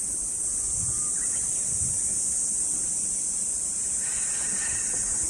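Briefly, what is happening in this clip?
Steady high-pitched insect chorus droning without a break.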